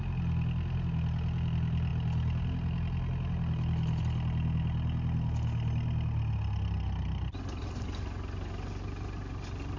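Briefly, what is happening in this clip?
Tractor diesel engine running steadily while pulling a seed drill through a field during sowing.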